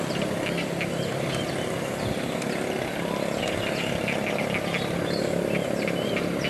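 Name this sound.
diesel locomotive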